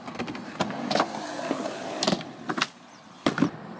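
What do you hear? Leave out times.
Skateboard wheels rolling over hard skatepark ground, with repeated sharp clacks of the board popping and landing, spread unevenly throughout.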